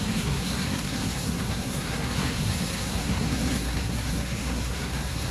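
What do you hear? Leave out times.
Pieces of spotted-dove meat frying in spice paste in a small pan on a portable gas stove: steady sizzling over the low, even roar of the burner flame, as the meat is stirred.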